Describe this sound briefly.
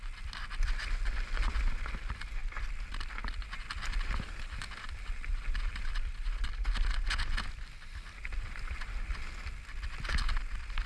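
Mountain bike descending a dirt forest singletrack: tyres crunching over dirt, leaves and stones, with many sharp rattles and knocks from the bike over bumps and a steady low rumble of wind and vibration.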